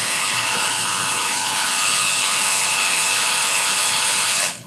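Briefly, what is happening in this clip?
Electric tattoo machine buzzing steadily at an even pitch.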